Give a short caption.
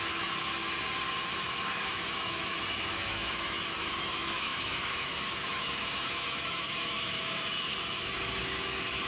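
Sawmill band saw running and ripping lengthwise through a large rubberwood log: the steady rasp of the blade in the wood over the machine's hum, with a few held tones.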